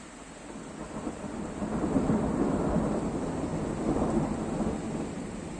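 Thunder rumbling over steady heavy rain. It builds about half a second in and swells again near the end.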